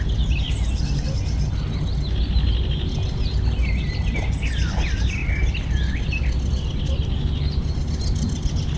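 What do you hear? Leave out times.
Several songbirds singing from a lakeside reed bed, one short chirping phrase after another, overlapping throughout, over a low steady rumble of outdoor ambience.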